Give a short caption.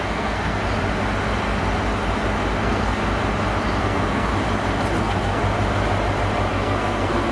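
Diesel engine of a Class 43 High Speed Train power car running as the train rolls slowly into the platform, a steady low drone with a fast low pulse, growing slightly louder as it nears.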